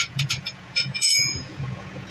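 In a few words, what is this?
metal tools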